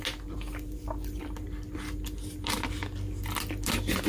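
A person crunching and chewing a SweetTarts Chewy Fusions candy, a piece with a crunchy outside and a chewy centre: one sharp crunch about a quarter second in, then quieter, scattered chewing crackles that pick up again near the end.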